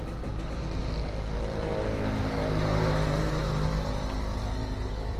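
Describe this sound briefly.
A motor vehicle passing.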